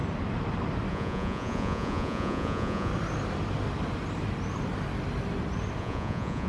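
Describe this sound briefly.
Steady city traffic rumble.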